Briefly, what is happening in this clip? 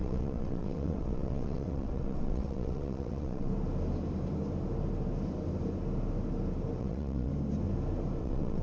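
Ponsse timber harvester's diesel engine and hydraulics running steadily, heard from inside the cab as a low drone with a steady hum.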